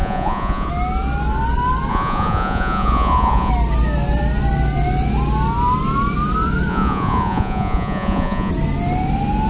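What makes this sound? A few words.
siren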